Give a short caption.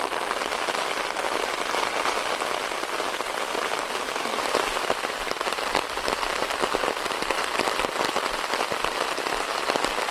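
Heavy rain falling steadily: a dense, even hiss of rain with many close individual drop strikes in it.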